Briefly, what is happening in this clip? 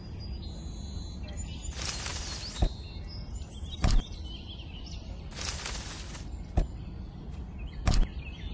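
Light knocks of plastic toy cherries set into a plastic toy train wagon, about six of them, spread out with short rustling noises between. Faint bird chirps in the background.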